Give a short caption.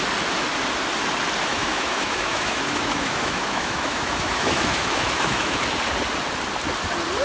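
Sea surf washing over shallow sand: a steady rush of small breaking waves and foaming water.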